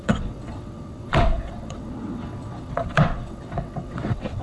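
Sharp plastic clicks and knocks as the odometer unit is pushed back into the plastic housing of a Volvo 850 instrument cluster. Two louder clicks come about two seconds apart, with fainter taps and ticks in between.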